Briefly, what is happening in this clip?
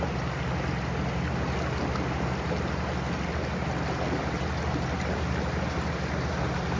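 Steady rush of water with a low, even motor hum beneath it. It begins and cuts off abruptly.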